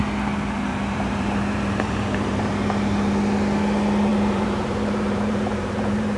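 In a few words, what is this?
airplane engine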